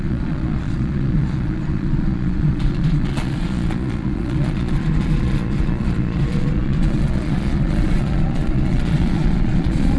Zhabei District, Shanghai - Line 8 (Shanghai Metro)
from Hongkou Football Stadium station to Qufu Road station, erhu, Binaural recording, Zoom H6+ Soundman OKM II
Zhabei, Shanghai, China, 3 December 2013